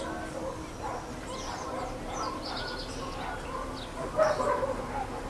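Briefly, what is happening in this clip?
Small songbirds chirping in short, high notes over a steady background of lower, wavering calls.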